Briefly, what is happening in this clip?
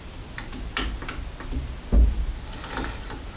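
Scattered light clicks and ticks from small parts being handled by hand on the X-Carve CNC machine's Z-axis carriage.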